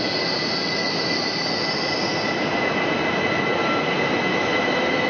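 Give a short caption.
Trains running at the platforms of a large station trainshed, among them Intercity Express Trains, making a steady mechanical din with high steady tones.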